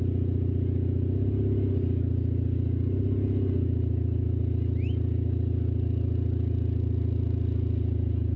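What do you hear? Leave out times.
1988 Honda Civic demolition-derby car's four-cylinder engine idling, heard from inside the stripped cabin.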